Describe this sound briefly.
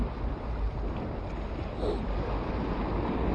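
Sea waves surging and washing over the concrete blocks of a breakwater, with wind on the microphone.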